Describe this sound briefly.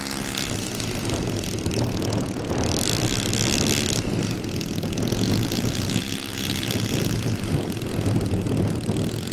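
Radio-control model airplane engine and propeller in flight, its pitch rising and falling as the throttle changes.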